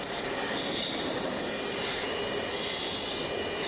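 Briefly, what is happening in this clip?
Steady in-flight cockpit noise of an F-16D fighter: the even rush of air and engine, with a few faint high steady tones running through it.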